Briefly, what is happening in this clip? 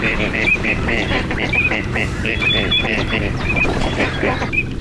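A flock of gadwall ducks calling.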